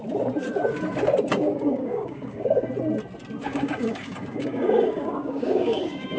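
A loft full of domestic pigeons cooing at once, many overlapping coos running on without a break, with a few sharp clicks among them.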